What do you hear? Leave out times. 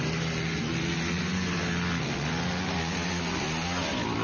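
Racing ATVs (quad bikes) revving hard on a dirt track, engine pitch climbing and dropping over and over with the throttle.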